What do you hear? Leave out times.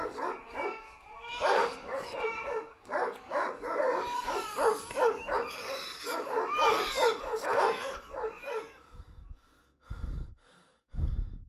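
A sound-design soundscape of dogs barking, yelping and whimpering over one another, mixed with voices.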